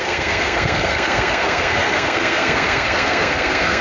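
A light sea breeze buffeting the microphone with a low, uneven rumble over the steady wash of small surf breaking on the beach.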